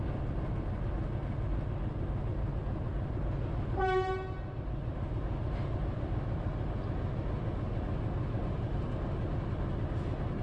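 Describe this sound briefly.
Diesel locomotive engine running steadily at a standstill.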